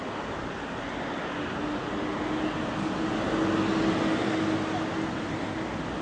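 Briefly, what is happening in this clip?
Street traffic.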